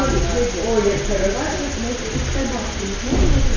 Каптаруны, Беларусь - Kaptaruni by night
people talking on the 1st floor, insects singing on the 2nd.
collection of Kaptarunian Soundscape Museum